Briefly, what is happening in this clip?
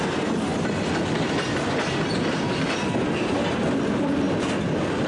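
Freight train of covered hoppers and tank cars rolling past close by: a steady loud rumble of steel wheels on rail with clickety-clack from the trucks, and a few short high-pitched squeals from the wheels.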